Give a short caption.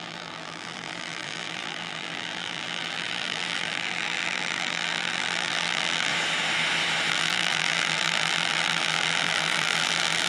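Boeing 737-800's CFM56-7B turbofan engines spooling up to takeoff thrust.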